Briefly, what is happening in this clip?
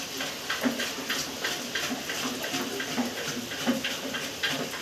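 Steady rain.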